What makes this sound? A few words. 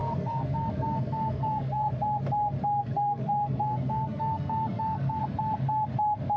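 variometer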